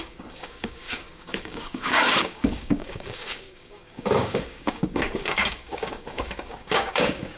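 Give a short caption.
Plastic shrink wrap crinkling and tearing in irregular bursts as it is peeled off a trading-card box and its metal tin.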